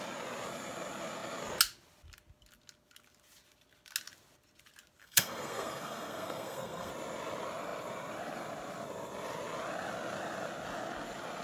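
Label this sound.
hairdryer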